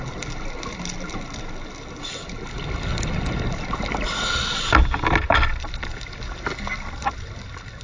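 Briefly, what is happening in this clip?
Underwater sound of a scuba diver breathing through a regulator.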